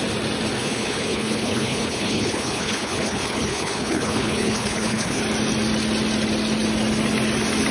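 Automatic folder gluer (Suga Seisakusho HSG-PB-4C-1100) running steadily: a continuous mechanical whir of its belts and rollers feeding folding cartons through, with a steady low hum.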